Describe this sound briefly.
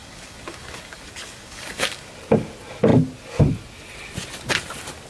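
Wooden knocks and thumps as a railing post is handled and set against the edge of a wooden deck.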